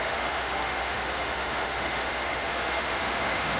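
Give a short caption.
City street traffic.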